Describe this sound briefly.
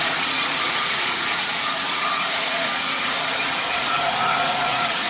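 Lägler Hummel drum floor sander running steadily, its drum sanding across rift red oak floorboards.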